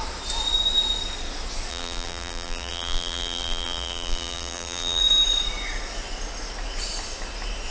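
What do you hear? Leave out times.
Rainforest birds and insects.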